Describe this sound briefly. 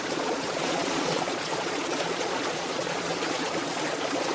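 Shallow rocky stream flowing over stones and small riffles.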